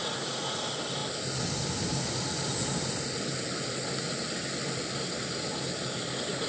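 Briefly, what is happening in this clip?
Steady ambient background noise with no clear tones.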